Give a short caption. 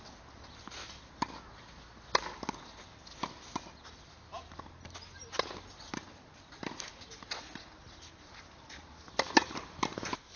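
Tennis balls struck by a racket and bouncing on a clay court: sharp pops at irregular intervals, a few in quick clusters.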